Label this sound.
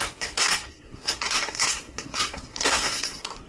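plastic packaging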